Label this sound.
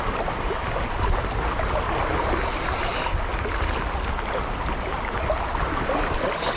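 fishing reel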